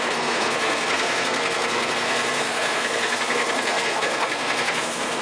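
A small engine running steadily at high speed, with a fast, even beat.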